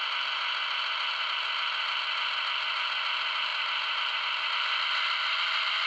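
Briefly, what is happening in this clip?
HO-scale model train running along the track: the CSX MP15 locomotive model's motor and gears whirring, and its wheels and those of the covered hopper cars rattling on the rails.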